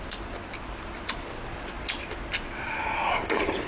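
A metal spoon clicking against a black ceramic pot while eating stew: about five sharp, separate clicks, with a short mouth sound about three seconds in.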